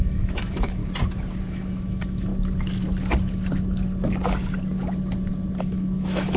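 Water slapping against a bass boat's hull over a steady low hum, with scattered small knocks. About five and a half seconds in, a fishing rod swishes through an overhead cast.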